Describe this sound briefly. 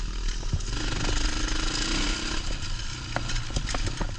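Dirt bike engine running continuously as the bike rides rough singletrack, its pitch rising and falling with the throttle. The rhythm is broken by frequent sharp ticks and clatter from stones and the bike's chassis, heard from a mount on the bike itself.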